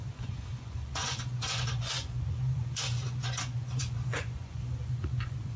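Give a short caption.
Plastic parts and wires of a 4M Tin Can Cable Car kit clicking and tapping as they are handled and fitted together by hand.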